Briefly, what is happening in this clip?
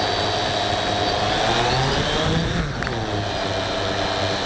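V303 Seeker quadcopter's four motors and propellers start suddenly and run at a steady high whine, heard right up close without the craft taking off.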